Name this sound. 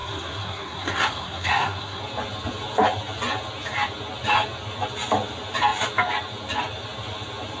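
spatula on wok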